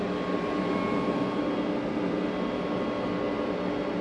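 Moving-head stage light's tilt motor swinging the head at full speed, a steady whine over the whir of the fixture's cooling fan.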